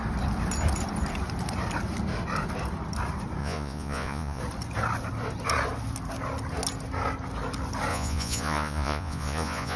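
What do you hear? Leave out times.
Dogs play-wrestling, making short, scattered dog noises throughout.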